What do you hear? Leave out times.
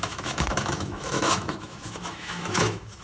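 Corrugated cardboard box being handled and unfolded by hand: irregular rubbing, scraping and creasing of the flaps.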